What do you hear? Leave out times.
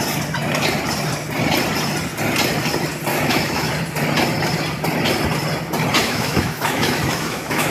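Corrugated cardboard partition assembly machine running: a steady motor hum under continuous rapid clattering and clicking of its mechanism.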